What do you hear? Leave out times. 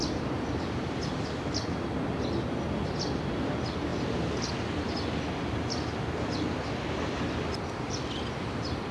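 Steady outdoor background noise of distant vehicle traffic.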